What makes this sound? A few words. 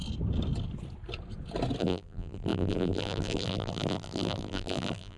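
boat deck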